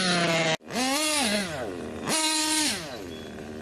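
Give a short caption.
Kyosho KE25 two-stroke nitro engine in an RC truggy revving hard in about four separate throttle bursts, the pitch climbing and falling each time, settling lower between bursts.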